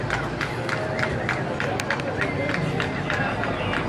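A horse's hoofbeats as it canters on a sand arena after its last jump, over indistinct background chatter from spectators.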